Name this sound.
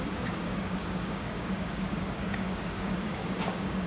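hand tools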